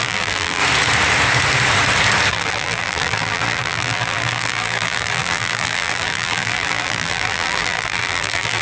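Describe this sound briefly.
Model-railroad freight cars rolling steadily past on the track: a continuous whirring rumble of metal wheels on rail, with faint scattered clicks.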